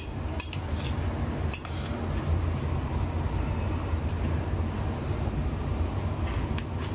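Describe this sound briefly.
Metal spoon clinking and scraping against a stainless steel bowl now and then while eating, over a loud, steady low rumble.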